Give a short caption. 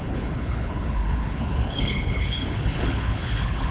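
Vintage R1-9 subway train pulling into an underground station: a loud, steady rumble of steel wheels on the rails.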